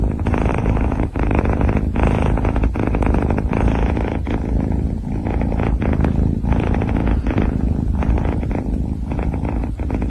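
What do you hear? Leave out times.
A kitten purring continuously, close to the microphone.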